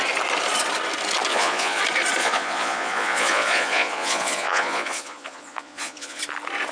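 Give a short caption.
Scale RC crawler working through leaf litter and undergrowth: dry leaves and twigs crackle and snap under its tyres, over the whir of its electric motor and gearbox.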